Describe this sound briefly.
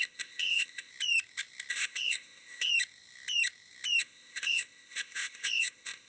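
Small DC motor from a game controller, run from a 9 V battery, squealing as it spins.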